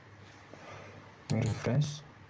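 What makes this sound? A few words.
keyboard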